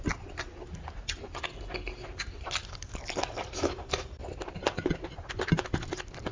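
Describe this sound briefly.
Close-miked chewing and biting of food eaten by hand (fried brinjal, rice and mutton curry), with irregular crunches and mouth clicks, and fingers scraping across a ceramic plate.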